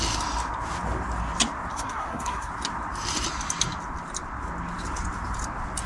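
Scattered light clicks and taps of a harmonic balancer puller and its bolts being fitted to a crank pulley, as the bolts are lined up with the pulley's holes.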